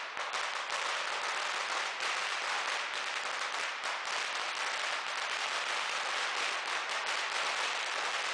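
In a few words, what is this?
firecrackers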